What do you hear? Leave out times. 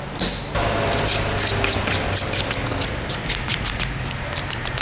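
Hand sanding of a wooden sword handle with sandpaper.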